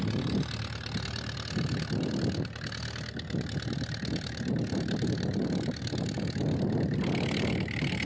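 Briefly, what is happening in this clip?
Diesel tractor engines running under load while pulling tillage implements through dry soil.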